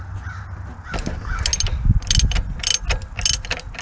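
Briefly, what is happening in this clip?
Hand ratchet clicking as a six-point socket unscrews the exhaust back pressure sensor on a 6.7 L Cummins diesel. A few scattered clicks come first.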